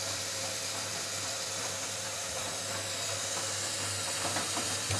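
Eudora Goldkind EU 340 front-loading washing machine in its rinse cycle: a steady hiss of water with a low hum underneath. The hiss stops abruptly shortly before the end.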